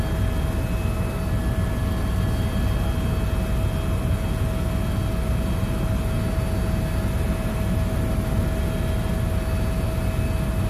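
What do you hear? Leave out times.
Helicopter noise heard from inside the cabin: a steady, loud rotor and engine drone, heaviest in the low range.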